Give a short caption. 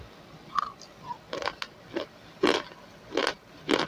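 Close-miked crunching and chewing of an edible clay roll.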